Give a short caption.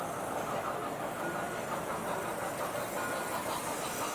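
Tinplate standard gauge model train running on three-rail track: a steady mechanical running noise of the locomotive's motor, gears and wheels on the rails.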